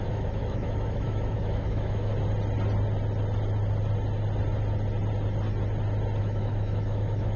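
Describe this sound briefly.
Steady drone of an aircraft's engines heard from inside the cabin.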